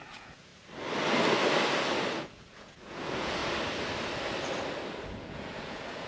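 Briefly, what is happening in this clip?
Rushing noise of water and wind as a kayak moves along a river, in three long swells that each cut off abruptly.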